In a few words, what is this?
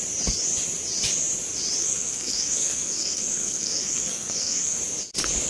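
insects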